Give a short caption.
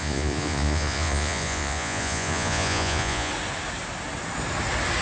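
Street traffic at a city tram crossing.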